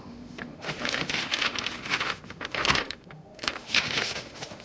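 A sheet of lined notebook paper rustling and crinkling as it is handled, in a few irregular bursts.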